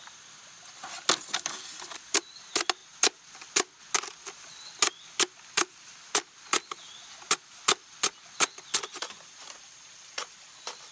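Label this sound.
bamboo chopping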